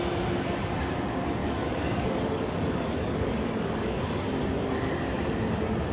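Steady background din of a large indoor amusement park hall: a continuous low rumble and hiss with no distinct events.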